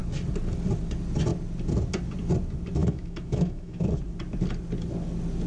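RV roof vent being cranked open by hand, its crank mechanism clicking irregularly as the lid lifts, over a steady low mechanical hum.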